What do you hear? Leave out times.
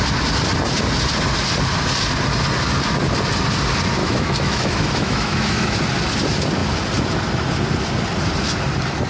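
Steady road noise heard inside a car's cabin at highway speed: tyres, engine and wind blending into an even rumble.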